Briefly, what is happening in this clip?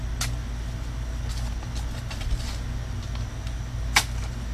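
Shovels working in the trench soil.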